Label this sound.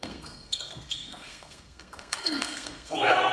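table tennis ball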